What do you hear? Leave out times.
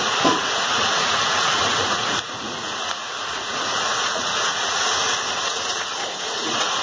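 Raw chicken pieces sizzling loudly in hot mustard oil with onions in a kadhai over full flame, a steady hiss that dips a little now and then. The steel ladle scrapes and clicks against the pan as the chicken is stirred.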